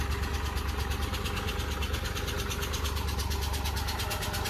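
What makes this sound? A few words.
tractor engine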